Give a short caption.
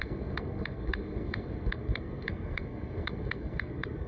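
Smartphone on-screen keyboard clicking with each key press as a search is typed: two single clicks.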